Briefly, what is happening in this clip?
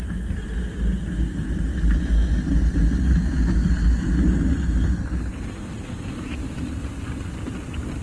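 OO gauge model train running along the track: a steady rumble of wheels and motor with faint clicks.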